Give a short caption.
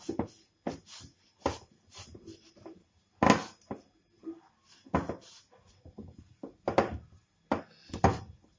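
Hands kneading and pressing a soft yeast dough in a cut-glass bowl, giving a run of irregular thuds and knocks as the glass bowl bumps against the countertop.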